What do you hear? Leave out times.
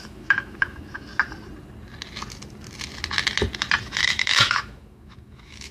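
Velcro tearing as plastic toy food pieces are pulled apart.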